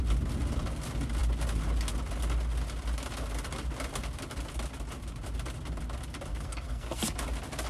Sound effects > Natural elements and explosions
Medium Rain on Jeep Roof - Interior 2
Medium rain on roof of Jeep Wrangler, including some thunder. Interior recording.
vehicle, weather, raining, raindrops, rain